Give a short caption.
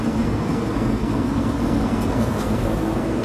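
Steady loud rumble and rushing noise of a submarine's onboard machinery and ventilation, with a few faint clicks.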